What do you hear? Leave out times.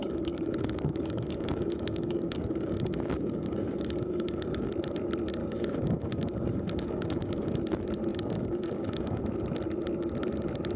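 Road bike rolling on rough, cracked asphalt, heard from a camera on the bike: steady tyre rumble and wind noise with a constant hum and many small rattles and clicks from the road surface.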